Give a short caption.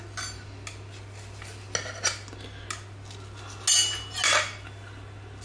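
Dishes and cutlery clinking.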